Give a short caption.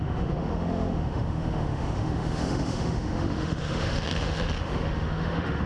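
Four-stroke motocross bike engine under hard riding, revving up and down through the gears with repeated throttle chops into the corners.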